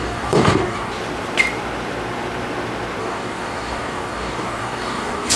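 Aluminum lure-mold halves and a triple plastic injector knocking and clinking as they are handled and seated: four sharp knocks, the second the loudest with a short metallic ring. A steady low hum runs underneath.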